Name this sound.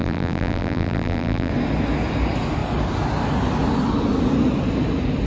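traffic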